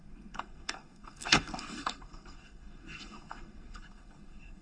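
Handling noises of a plastic toy RC helicopter being moved and set down in its carrying case: faint scattered clicks and light knocks, a sharper click about one and a half seconds in, and a short rustle near the end.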